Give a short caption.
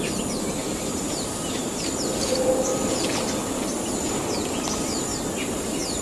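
Tropical forest ambience: a steady high insect drone with many quick falling bird chirps.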